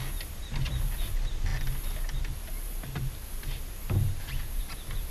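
Insects droning in a steady high band that swells and fades about once a second, over low rumbling with soft thumps and a few scattered light clicks.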